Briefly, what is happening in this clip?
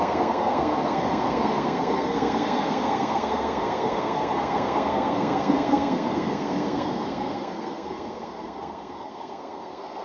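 Electric multiple unit (EMU) local train running past at speed.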